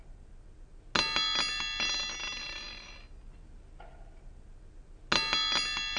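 A small metal bell rung twice, about four seconds apart, each time a quick run of several strikes that ring out and fade over about two seconds.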